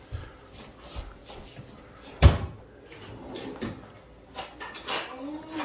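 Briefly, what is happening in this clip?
Kitchen knocks and clatter.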